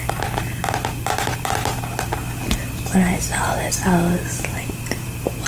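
A quick run of sharp taps about half a second in, fingernails tapping on the boxed Zoom H1n recorder close to the microphone, followed by two short voiced sounds.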